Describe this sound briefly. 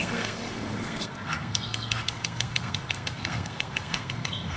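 Acorn woodpecker tapping on the bark of its granary tree.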